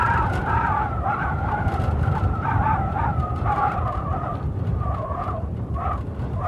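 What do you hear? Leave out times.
Blizzard wind howling.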